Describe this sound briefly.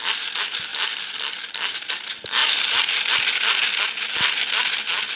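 Power-free hand blender worked by its press lever, its gear mechanism whirring with a fast rattle as the stainless steel whisk spins in the air.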